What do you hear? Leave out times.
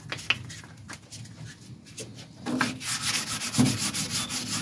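600-grit abrasive paper rubbed back and forth by hand over a painted car bonnet, flatting back the old paint.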